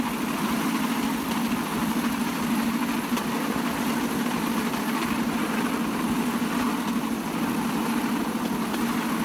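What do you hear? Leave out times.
Cambodian bamboo train (norry) under way on the rails, its small petrol engine running with a steady, unbroken drone along with the rattle of the platform and wheels.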